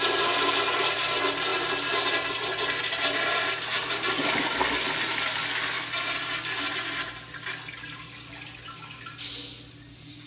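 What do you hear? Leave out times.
An automatic flushometer flushing an American Standard Cadet toilet.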